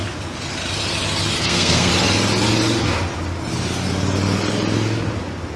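A motor vehicle driving past, with a low engine hum under tyre noise that swells over a few seconds and fades near the end.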